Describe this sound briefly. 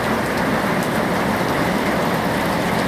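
Heavy rain falling steadily, a continuous hiss of water.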